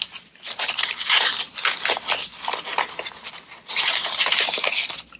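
Paper banknotes rustling and crinkling in soft, irregular flicks as a stack of dollar bills is pulled from a clear plastic binder pocket and counted through by hand.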